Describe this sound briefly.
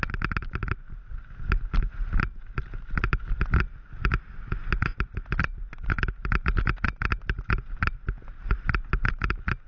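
Mountain bike riding over a rocky gravel trail, picked up by a camera on the bike: a constant, irregular rattle of knocks and jolts as the tyres hit stones, over a low rumble of wind and vibration.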